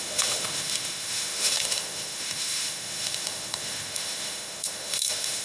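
Knife cutting into a green willow stick, with a few faint scattered clicks and small cracks as short pieces are cut and snapped off. The loudest pair comes about four and a half seconds in.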